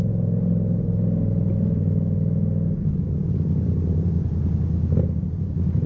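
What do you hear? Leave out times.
Yamaha MT-07's parallel-twin engine running at low revs while riding slowly.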